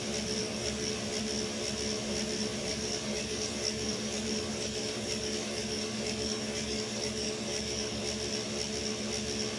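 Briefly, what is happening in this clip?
Dump truck's diesel engine idling steadily.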